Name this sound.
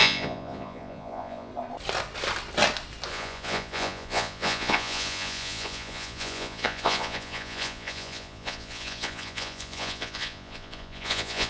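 dishes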